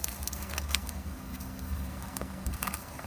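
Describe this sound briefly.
Small embroidery scissors snipping a tiny hole through a paper pattern and looped fleece fabric: faint, irregular clicks of the blades.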